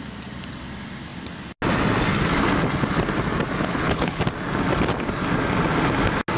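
Car in motion heard from inside the cabin: a steady engine and road hum at first, then, after an abrupt cut about one and a half seconds in, much louder rushing of wind and tyres at open-road speed with gusts buffeting the microphone. A second brief dropout comes near the end.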